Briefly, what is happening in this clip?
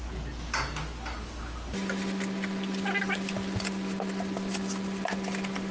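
Scattered light clicks and taps of a thin template sheet being laid and pressed by hand onto an old plank floor.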